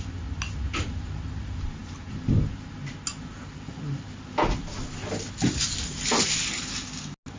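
Plastic spoon and ceramic bowls clinking and knocking as food is scooped, a few scattered light clicks, with a louder, longer scraping noise about six seconds in.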